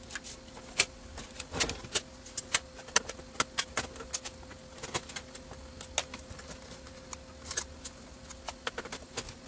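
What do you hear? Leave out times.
Small clicks and rattles of a screwdriver, screws and plastic parts being handled as a Brother DCP-1615NW laser printer is taken apart.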